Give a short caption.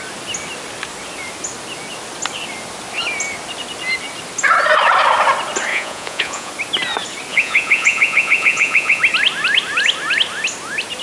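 Wild turkey gobblers gobbling several times.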